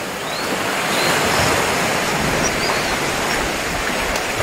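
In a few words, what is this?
waves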